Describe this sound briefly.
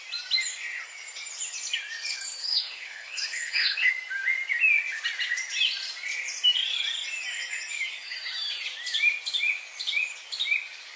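A chorus of small birds chirping and trilling, many short calls overlapping, over a steady faint high hiss.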